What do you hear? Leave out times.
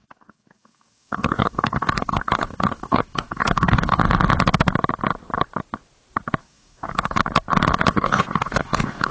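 Water splashing and sloshing right against a camera strapped to a swimming dog's back, with constant clicks and knocks from the harness mount.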